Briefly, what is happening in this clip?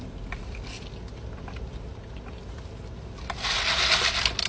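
Close-up chewing and crunching of loaded fries, with a plastic fork scraping the foil tray, over a steady low hum inside a car.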